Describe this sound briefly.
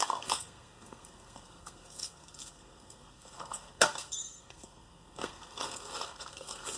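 Loose coins clinking as they are handled and dropped into a plastic zip-lock bag, with some crinkling of the bag. The clinks come in short clusters with quiet gaps between them.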